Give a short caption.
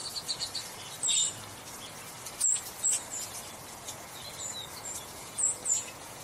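Small songbirds calling.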